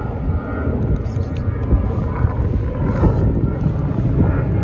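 Steady low rumble of outdoor background noise, with faint tonal sounds above it.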